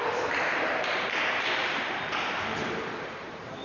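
Table tennis rally: the celluloid/plastic ball clicking sharply off the bats and bouncing on the table, about one to two hits a second over a steady hiss of hall noise. The hits stop near the end as the rally finishes.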